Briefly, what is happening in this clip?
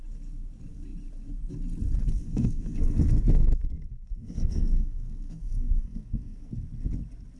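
Wind buffeting the microphone in uneven gusts, with choppy water slapping and splashing against a Laser dinghy's hull.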